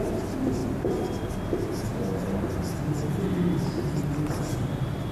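Marker pen writing on a whiteboard: faint, irregular scrapes and squeaks of the felt tip as a word is written out stroke by stroke.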